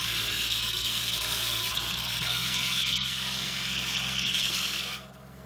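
Foley Belsaw M-14 circle sawmill blade ripping through a large pine log: a loud, steady, high-pitched cutting hiss over a low hum. About five seconds in the blade clears the end of the log and the cutting noise drops away, leaving the blade spinning freely with a quieter low hum.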